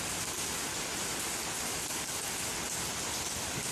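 Steady rain falling: an even hiss with a few louder drop taps.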